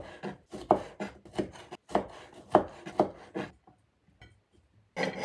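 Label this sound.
knife chopping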